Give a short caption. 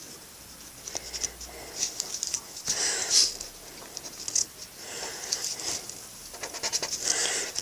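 Coloring on paper with a marker or crayon: repeated scratchy strokes that come in short, irregular bursts.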